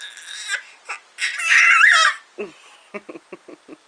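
A six-month-old baby squealing in a high pitch, the loudest squeal about two seconds in, followed by a quick run of short, lower sounds near the end.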